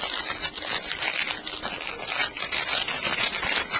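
Foil trading-card pack wrapper crinkling and crackling as hands handle and open it close to the microphone: a dense, irregular run of quick crackles.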